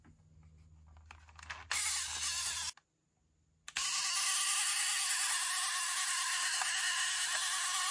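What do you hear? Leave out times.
Clockwork wind-up mechanism of a 1982 Tomy Pocket Arcade Space Dock game running with a steady whir. A click starts a short burst that cuts off abruptly.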